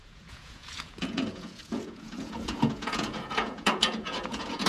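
Irregular clicks and knocks of small objects being handled, starting about a second in and coming unevenly.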